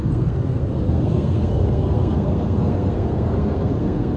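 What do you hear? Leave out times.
Loud, steady low rumble heard inside a car's cabin, without breaks or changes.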